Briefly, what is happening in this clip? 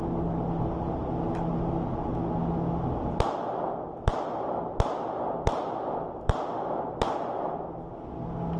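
Pistol shots from a Taurus PT 838 .380 ACP semi-automatic.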